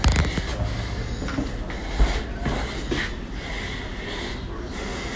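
Handling noise and footsteps from someone walking with a phone: a few sharp clicks right at the start and one heavier thump a little over one and a half seconds in, over a steady low hum.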